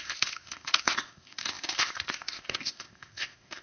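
Clear plastic toy packaging crinkling and crackling in quick, irregular bursts as it is pulled and torn open by hand.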